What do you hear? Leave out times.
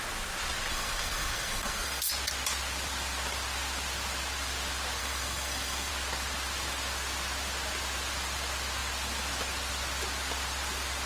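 Steady rushing water noise from the rainy valley campsite.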